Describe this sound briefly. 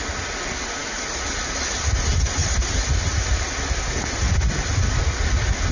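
Steam hissing steadily from a standing LMS Stanier 'Black 5' 4-6-0 steam locomotive, escaping around its cylinders and driving wheels.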